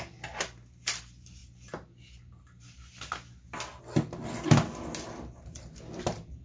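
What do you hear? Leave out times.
Scattered clicks, taps and light knocks of plastic RC crawler suspension links, axle and small screws being handled and fitted together by hand, on an Element RC Gatekeeper kit chassis.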